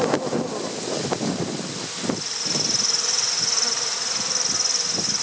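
Honey bees buzzing at an open hive, with single bees flying close by in short rising and falling buzzes. From about two and a half seconds in, a high, fast-pulsing trill sits over the buzzing for about three seconds.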